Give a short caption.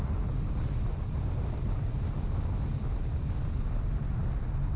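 Kawasaki Ninja ZX-6R's inline-four engine with an Akrapovič exhaust, running steadily on the move. Heavy wind rush on the microphone sits over it.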